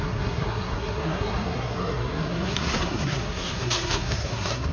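Steady low engine rumble of street traffic, with scattered sharp clinks and clatter starting about two and a half seconds in.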